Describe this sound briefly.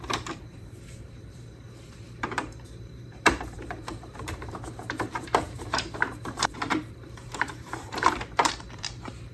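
Screwdriver and hands working on the plastic side plate of a Zodiac TX35 robotic pool cleaner.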